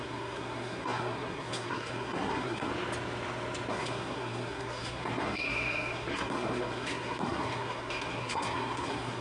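Tennis rally on an indoor hard court: rackets strike the ball and the ball bounces, giving sharp echoing knocks about once a second with a few quicker exchanges, and a brief squeak about five and a half seconds in. A steady low ventilation hum runs underneath.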